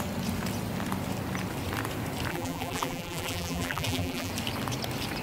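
Footsteps on a paved path, each step a short sharp click, over a steady low rumble.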